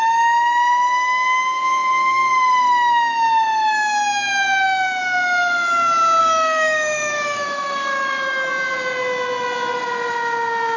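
Fire truck siren: one long tone that rises in pitch for about three seconds, then falls slowly and steadily as it winds down.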